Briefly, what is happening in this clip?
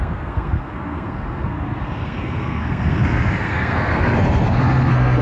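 A car approaching on the road.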